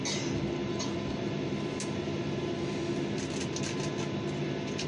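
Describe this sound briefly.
Boeing 737-800's CFM56-7B jet engines at taxi idle, heard from inside the cabin: a steady drone with a few held tones, and faint scattered clicks and rattles.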